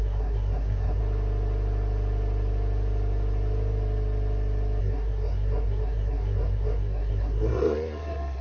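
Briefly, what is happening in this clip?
Subaru Legacy BP5 GT Spec-B's turbocharged 2.0-litre flat-four idling steadily at the tailpipes, through a standard exhaust with an HKS downpipe.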